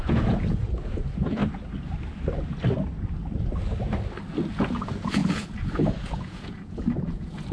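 Small waves slapping against the hull of a small drifting boat, in irregular splashy knocks, with wind rumbling on the microphone.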